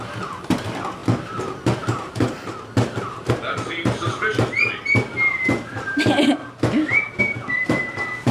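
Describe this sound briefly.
Toy humanoid robot walking on carpet, its motors and gears clicking in a steady rapid rhythm.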